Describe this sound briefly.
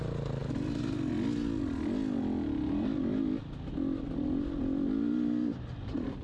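Gas Gas EC 250 two-stroke enduro bike being ridden over rough ground. The engine revs rise and fall over and over as the throttle is opened and closed, with a few brief drops off the throttle.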